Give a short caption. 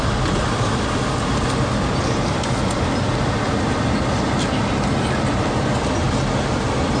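Steady hum and rumble inside a car driving slowly on a gravel and dirt track: engine and tyre noise, with a few light clicks.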